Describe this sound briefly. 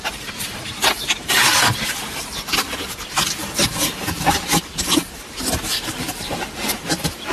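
Hands pressing and rubbing tape onto a ribbed hard plastic suitcase shell.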